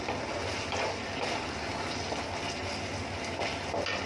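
Sauce-coated vegetables sizzling steadily in a wok, with a wooden spatula scraping and knocking against the pan a few times as they are stirred.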